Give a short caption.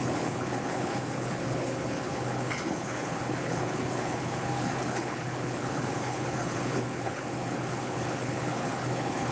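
Matsuura MC-760V2 CNC vertical machining center milling under flood coolant: a steady machine hum with the hiss of coolant spraying over the cutter.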